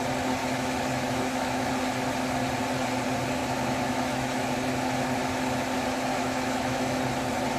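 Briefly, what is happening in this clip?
A fan motor running steadily, a constant whir with a low hum under it.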